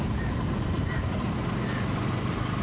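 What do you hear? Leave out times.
Motorcycle riding along a road: a steady engine hum under a heavy, uneven rumble of wind on the microphone.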